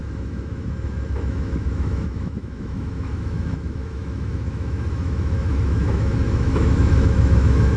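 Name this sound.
train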